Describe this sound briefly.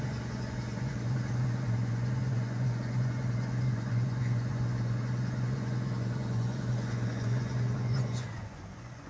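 A road vehicle's engine running steadily under way, heard from on board as a constant low hum.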